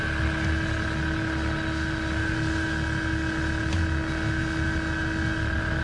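Live band playing a loud, droning passage: an electric guitar holds a steady note over a low rumble from the drums, with a single cymbal hit about three and a half seconds in.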